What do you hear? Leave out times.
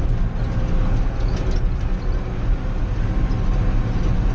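Old John Deere tractor's engine running steadily at road speed, heard from inside the cab.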